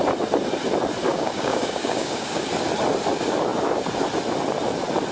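Heavy ocean surf breaking over and pouring across a rock shelf: a steady, loud rush of white water, with wind noise on the microphone.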